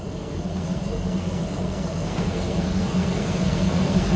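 A low mechanical rumble with a steady hum, growing gradually louder.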